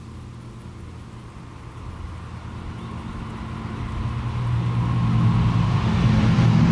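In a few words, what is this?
vehicle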